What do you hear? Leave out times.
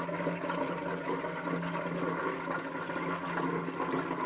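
Water being poured into the empty steel fuel tank of a Yamaha XT500, splashing and running inside it as the tank fills for a leak test of its new welds.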